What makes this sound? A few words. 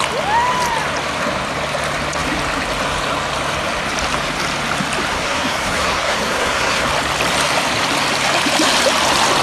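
stream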